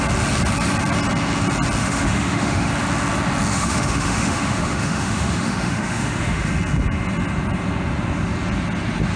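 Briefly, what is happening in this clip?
John Deere combine harvester running while cutting wheat: a steady drone of engine and threshing machinery with a few held whining tones.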